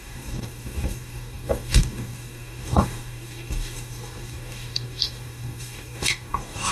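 Hard plastic parts of a Traxxas TRX-4M RC crawler's front axle clicking and knocking as they are handled and the chassis is set on a wooden bench: a few sharp knocks, the loudest about one and a half and two and a half seconds in, with lighter clicks and rubbing between.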